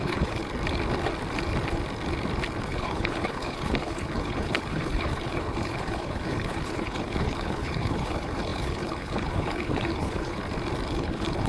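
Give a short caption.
Steady rolling and road noise of a road bicycle climbing on asphalt, picked up through a camera mounted on the bike.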